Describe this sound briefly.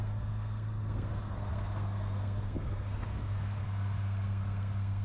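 A vehicle engine running steadily.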